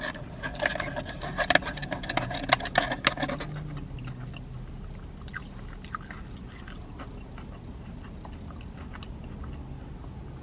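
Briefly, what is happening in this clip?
Drinking a very thick strawberry milkshake through a straw.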